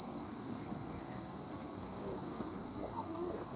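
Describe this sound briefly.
Crickets singing in one steady, unbroken high-pitched chorus, over a low, even background hum.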